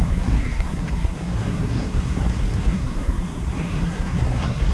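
Wind buffeting the microphone: a loud, steady, gusty low rumble.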